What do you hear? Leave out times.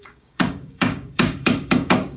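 Hammer driving plastic-domed glide nails into the corners of a chipboard cabinet base.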